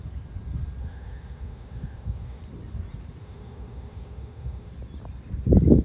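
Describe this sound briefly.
A steady high-pitched insect drone, with wind buffeting the microphone in gusts.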